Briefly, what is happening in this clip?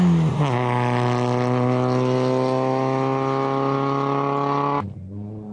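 VW Gol N2 rally car's engine running hard on a tarmac stage in a few edited shots that cut off abruptly.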